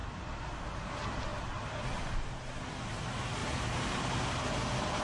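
Steady outdoor city ambience: a constant hiss and low rumble of road traffic.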